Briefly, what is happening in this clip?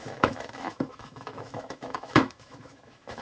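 Hands sliding the lid off a cardboard tablet box: scattered scrapes, rubs and light taps of fingers on cardboard.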